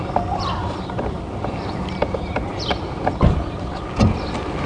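A small bird chirping a few times over faint outdoor background, with a few sharp clicks of a hand tool working a bolt out of a plywood mount, the loudest about four seconds in.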